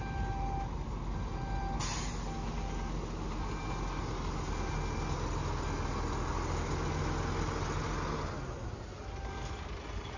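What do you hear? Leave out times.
Heavy dump truck's diesel engine running.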